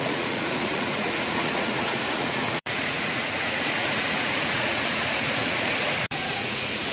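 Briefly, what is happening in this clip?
Rushing white water of a rocky stream and a tall waterfall, a steady rush broken by brief dropouts where short clips are cut together.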